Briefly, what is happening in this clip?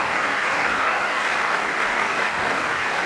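A large audience applauding.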